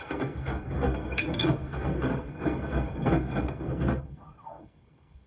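Siemens iQ300 front-loading washing machine running a wash: the drum turns clothes through sudsy water with a low motor hum, sloshing and soft thuds, then stops about four seconds in as the drum pauses in the wash cycle.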